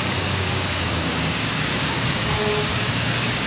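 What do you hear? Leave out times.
Road traffic on a rain-wet city street: a steady hiss of tyres on wet asphalt, with the low hum of bus and car engines running under it.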